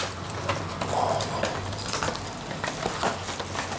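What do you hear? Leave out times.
Clear plastic shrink-wrap on a cardboard fireworks box being picked at and cut open, with scattered small clicks and scratching.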